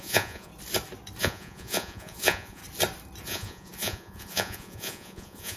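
Kitchen knife chopping green onions on a plastic cutting board: the blade knocks on the board in a steady rhythm, about two cuts a second.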